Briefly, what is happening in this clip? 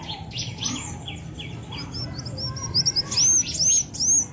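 Female kolibri wulung, a sunbird, calling in repeated bursts of rapid high chirps, five or six bursts spread through, over a steady low hum.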